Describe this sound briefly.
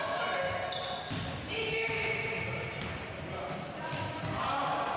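Indoor basketball game in a large hall: players' and coaches' voices calling out over a basketball bouncing on the hardwood court, with the hall echoing.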